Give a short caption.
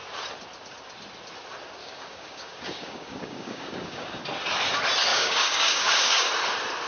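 Freight train rolling slowly past, with steady wheel noise and repeated clicks over the rail joints.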